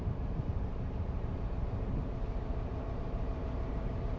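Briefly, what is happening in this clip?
A dhoni's engine running steadily under way, a low drone with a steady hum, mixed with the rush of wind and water past the hull.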